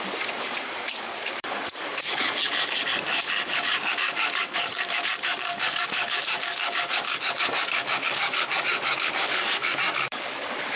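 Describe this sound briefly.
A hand tool rubbing back and forth on wood in quick, rhythmic strokes, like sawing or rasping.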